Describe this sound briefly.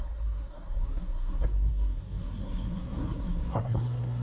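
Jet ski engine running at speed, with a string of sharp knocks and splashes as the hull slaps across waves.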